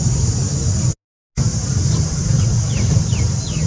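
Steady high-pitched buzzing of insects over a low rumble, with a few short falling bird chirps near the end. The sound drops out completely for a moment about a second in.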